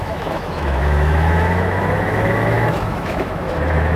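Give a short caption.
BMW E21 323i's straight-six engine pulling away and accelerating up through the gears.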